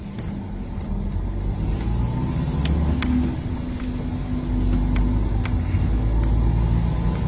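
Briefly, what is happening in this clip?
Taxi driving, heard from inside the cabin: a continuous low engine and road rumble that swells and eases, with scattered light clicks.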